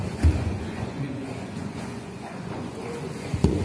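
Grapplers' bodies scrambling and thudding on tatami mats, with a heavy thump about half a second in and a sharp one near the end, over the background noise of a large hall.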